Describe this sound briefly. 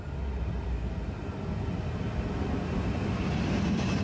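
Trenord double-deck electric commuter train pulling into the station.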